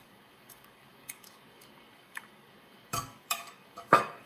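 Metal soup ladle knocking and clinking against a stainless steel pot and a bowl as soup is ladled out: faint ticks at first, then several sharper knocks with a short ring in the last second and a half.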